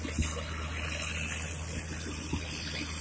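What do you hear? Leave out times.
Diesel engine of a Dynapac single-drum road roller running steadily close by, a low even hum.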